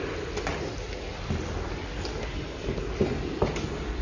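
A quiet room with a low hum and a few faint, scattered clicks and rustles of handling noise.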